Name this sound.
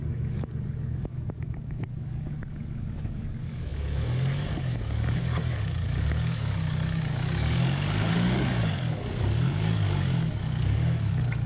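car engine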